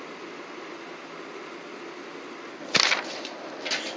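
Low steady hiss, then about three seconds in a sudden short swish and rustle of handling noise as the handheld camera is moved.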